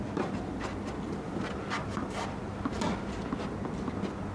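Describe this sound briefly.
Tennis rally: a ball struck back and forth by rackets.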